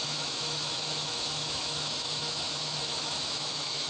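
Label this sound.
jet engine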